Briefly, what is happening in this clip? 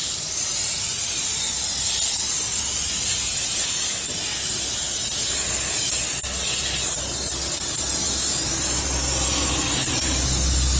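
Pressure washer jet spraying a removed car radiator and the wet, foamy ground around it: a steady hiss.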